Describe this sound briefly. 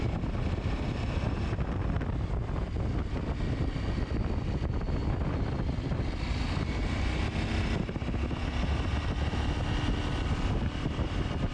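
KTM 890 Adventure's parallel-twin engine running on the move under heavy wind rush over the microphone, its pitch drifting up and down a little with the throttle.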